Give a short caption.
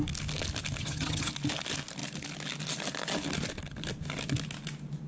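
A few light knocks.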